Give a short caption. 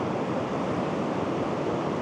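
Breaking sea surf on a wide sandy beach mixed with strong blustery wind: a steady, even rush of noise.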